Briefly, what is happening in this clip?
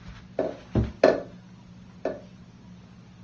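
Scattered light clicks, taps and knocks of makeup things being handled, such as a brush and eyeshadow palette being picked up and worked, over a low steady hum.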